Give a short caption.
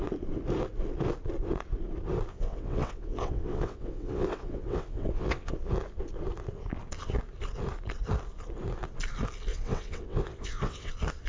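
Close-miked crunching and chewing of a chunk of refrozen ice: a dense, irregular run of crisp crunches and crackles as it is bitten and chewed.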